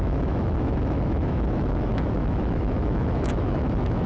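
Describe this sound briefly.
Airbus A320 cabin noise on approach: a steady, loud rush of engine and airflow sound, overdriven on the microphone, with scattered crackles.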